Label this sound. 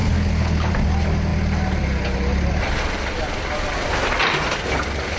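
forklift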